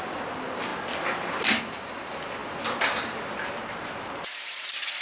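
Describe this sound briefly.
A golf club strikes a teed ball on a driving-range mat.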